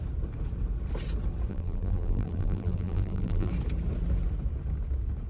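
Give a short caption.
Off-road vehicle driving a rough trail: a steady low engine and tyre rumble.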